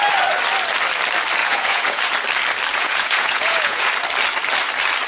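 Studio audience clapping steadily, with a brief shout or whoop now and then.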